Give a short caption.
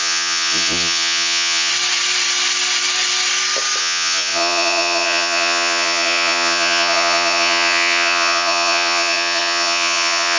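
Angle grinder fitted with a sanding disc running at a steady high whine, sanding wooden dowels and small blocks with a scraping hiss.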